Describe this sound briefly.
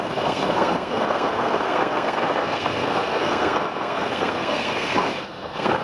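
Twin jet engines of an Airbus A320 running at taxi power as the airliner taxis in.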